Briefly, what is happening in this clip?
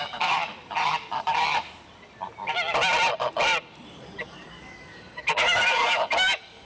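Geese honking loudly in repeated bouts of calls.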